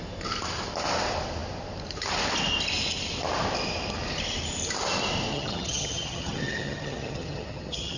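Badminton court sounds: several sharp hits, with short shoe squeaks on the court floor between them.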